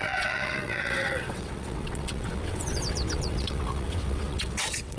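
A farm animal bleating once, a pitched call lasting about a second and a half. About three seconds in comes a quick run of high bird chirps.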